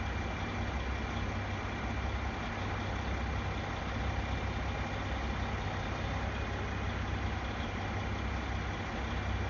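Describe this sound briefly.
Construction machinery's engine idling steadily: a continuous low rumble with a thin, steady high tone held over it.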